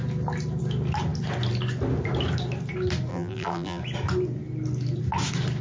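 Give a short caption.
Ducklings paddling and moving about in shallow bathtub water, making small irregular splashes and drips over a low steady hum.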